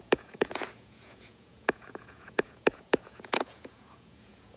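Stylus writing on an iPad's glass screen: a series of sharp, irregular taps and clicks as words are handwritten, bunched in a quick cluster about three and a half seconds in.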